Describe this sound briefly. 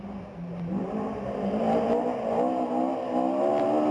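Historic rally cars driven flat out one after another, engines revving hard and changing pitch as they accelerate through the gears. The engine sound breaks off and changes abruptly several times between cars.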